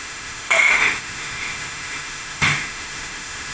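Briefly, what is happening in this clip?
Stir-fry sauce and vegetables sizzling faintly and steadily in a stainless steel pan on high heat.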